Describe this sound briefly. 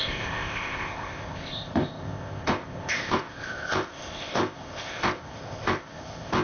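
Hammer blows on a solid-wood bed frame, knocking the side rail tight into the corner post.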